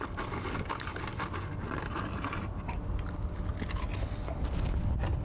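Close-miked chewing and biting of Popeye's Cajun fries: irregular moist crunches and mouth sounds, over a steady low hum.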